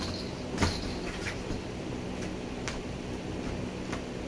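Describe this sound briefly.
Steady low room hum with a few light taps and clicks scattered through it.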